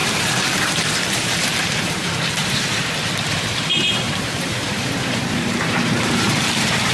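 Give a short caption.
Chive cakes sizzling and crackling in oil in a wide steel wok, with a metal spatula scraping under them to turn them.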